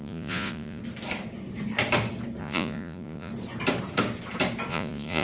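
Paintbrush dabbing and scrubbing on watercolour paper, giving short, irregular scratchy strokes, over a faint steady low hum.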